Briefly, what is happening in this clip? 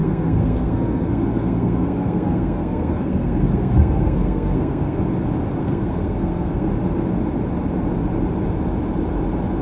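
Car engine and tyre noise heard inside the cabin: a steady low rumble whose engine note rises and falls a little as the car changes speed, with a few faint ticks.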